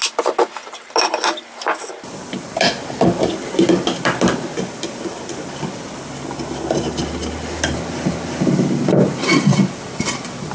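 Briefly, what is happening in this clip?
Scattered clicks, knocks and rubbing from a doweling jig and pine boards being handled on a workbench, sawdust being brushed off the bench, and the drilled boards being pushed together.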